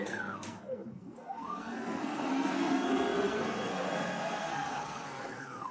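NEMA 23 stepper motors on DM542 drivers at 36 V, driving a homemade CNC router's gantry along its ball screw in a rapid move at 5000 mm/min. The whine falls in pitch as the axis slows almost to a stop about a second in, rises again as it speeds up, and holds steady. It falls again near the end as the axis decelerates.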